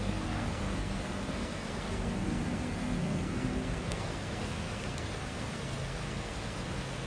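Steady low background rumble and hiss with no distinct event, only a few faint ticks.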